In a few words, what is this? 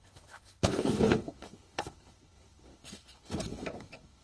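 brake drum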